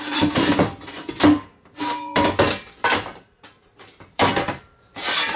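Metal investment-casting flask handled on a workbench: a series of clanks and scrapes, some knocks leaving a short metallic ring.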